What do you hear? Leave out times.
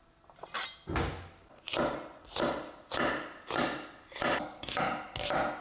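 Kitchen knife chopping shallots and red chillies on a wooden end-grain cutting board.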